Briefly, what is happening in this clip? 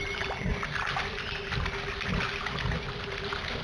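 Wild boar piglets wading and rooting in a shallow muddy puddle: irregular sloshing steps, splashes and soft knocks in the water.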